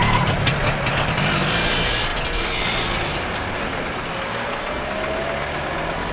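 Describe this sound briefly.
Vehicle engines passing at low speed.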